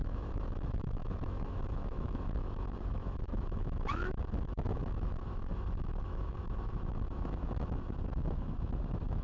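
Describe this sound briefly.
Steady wind rush and rumble on the microphone from a Honda Revo FI motorcycle riding at speed, with its engine running underneath.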